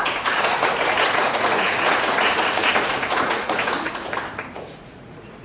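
Audience applause: many people clapping together, starting straight away and dying down about four and a half seconds in.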